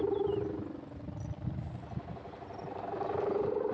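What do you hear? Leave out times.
Humming bow (sendaren) on a large pegon kite droning.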